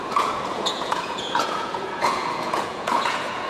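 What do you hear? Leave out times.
Pickleball rally.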